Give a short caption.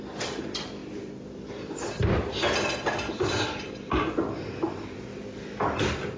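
Kitchen things handled on a countertop during cooking prep.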